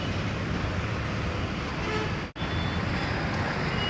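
Steady road traffic: engines of passing vehicles running, with a few short horn toots. The sound cuts out for a split second about halfway through, then carries on.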